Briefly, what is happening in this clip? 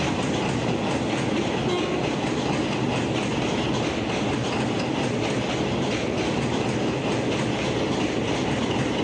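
Electric-hauled passenger express train approaching and passing close by.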